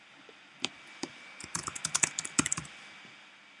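Typing on a computer keyboard: two single keystrokes about a second in, then a quick run of keystrokes lasting just over a second as a short name is typed into a text field.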